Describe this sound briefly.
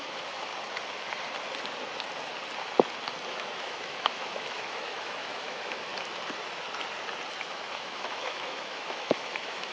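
Steady outdoor forest ambience.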